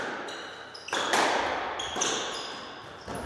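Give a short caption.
Squash rally.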